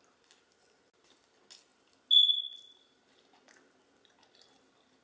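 A single high-pitched beep about two seconds in, loud at its start and dying away within about half a second. Around it, only faint scattered clicks.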